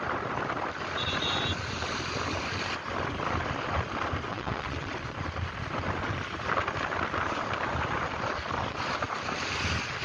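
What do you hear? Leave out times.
Wind rushing over the microphone with road and traffic noise, recorded while riding an electric scooter.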